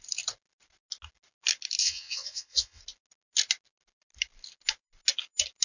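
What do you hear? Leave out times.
Sparse small clicks, ticks and short rustles of hands handling a tool and the open cassette deck's chassis and wiring.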